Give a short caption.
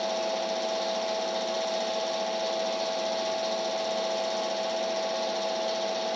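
Film projector running steadily: a constant mechanical whir with a steady hum, unchanging throughout.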